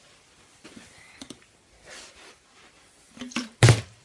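A plastic water bottle flipped and landing with one loud thud near the end, after a few faint taps and knocks.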